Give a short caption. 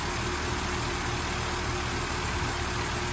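Outdoor unit of a 2021 two-ton Maratherm heat pump running steadily in cooling mode: a constant compressor hum under the air rush of the spinning condenser fan.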